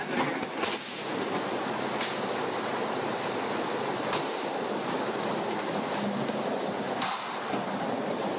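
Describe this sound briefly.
Skateboard wheels rolling over the park's ramps.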